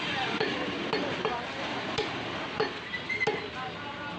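Heavy butcher's cleaver chopping beef on a round wooden chopping block: about seven sharp chops at uneven intervals.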